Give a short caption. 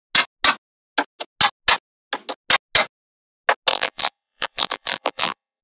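Small magnetic balls clicking sharply as rows of them snap onto a slab of magnetic balls, in an uneven string of many clicks.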